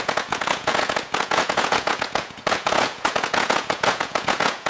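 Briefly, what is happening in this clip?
A string of thirty Cosmo report fireworks on one fuse going off.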